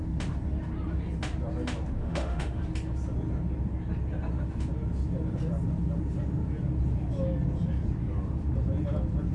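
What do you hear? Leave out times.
Commuter train heard from inside the carriage while moving: a steady low rumble of wheels on rail.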